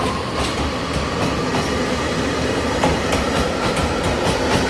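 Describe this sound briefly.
JR Hokkaido 733-3000 series electric train pulling away from a station, its Mitsubishi IGBT VVVF inverter whining in several tones that climb in pitch as it accelerates.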